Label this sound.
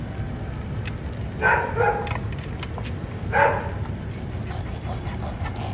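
animal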